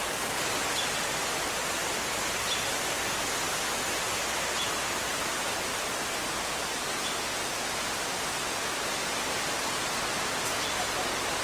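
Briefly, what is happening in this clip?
Rushing river water.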